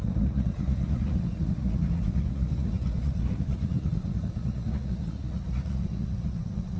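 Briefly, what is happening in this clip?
Deep, loud rumble of high-performance powerboat engines.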